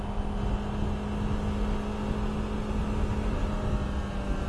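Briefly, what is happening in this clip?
Kawasaki ZX-25R's inline-four engine through its stock exhaust, under way.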